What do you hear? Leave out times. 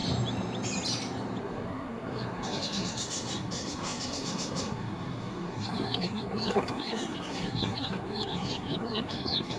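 Chicken chicks peeping: rapid high cheeps, many of them overlapping, over a steady low hum.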